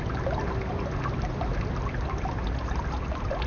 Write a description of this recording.
melt water runs down into landwehrkanal, the city, the country & me: january 28, 2013